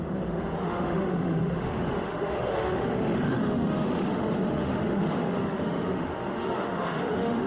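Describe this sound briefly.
Sukhoi Su-57 twin-engine fighter jet flying an aerobatic display, with loud continuous jet noise.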